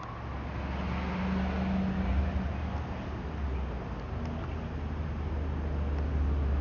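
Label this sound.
police siren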